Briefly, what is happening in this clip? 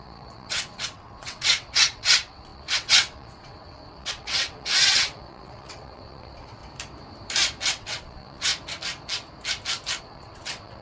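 Hand ratchet worked in short, uneven strokes, giving quick rasping bursts of clicks in three clusters with pauses between, as bolts on the front fender are tightened.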